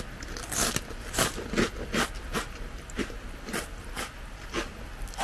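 Tohato Harvest sesame biscuit being chewed: a run of crisp, uneven crunches, about two a second.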